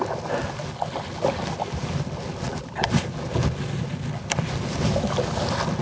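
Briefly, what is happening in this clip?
Hooked bass fought beside a fishing boat: water noise and scattered splashes and knocks over steady wind on the microphone.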